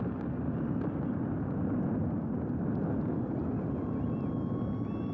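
Steady, dense rumble of a distant fireworks display, the separate bursts blurred together, with a few faint whistle-like tones in the second half.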